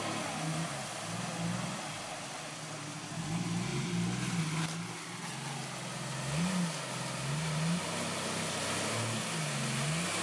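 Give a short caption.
Jeep Wrangler engine revved up and down over and over as the Jeep pushes through mud and a flooded mud hole, with tyres churning and muddy water splashing.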